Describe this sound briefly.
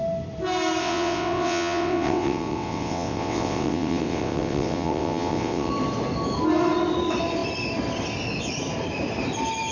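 Electric trains moving through a station.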